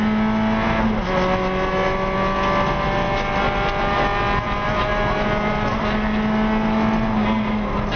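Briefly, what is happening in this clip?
Rally car engine heard from inside the cockpit, pulling hard through the gears.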